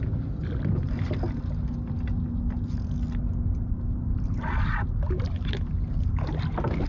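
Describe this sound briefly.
A boat's outboard motor runs steadily at low speed while water slaps against the hull. A hooked fish is fought at the side of the boat.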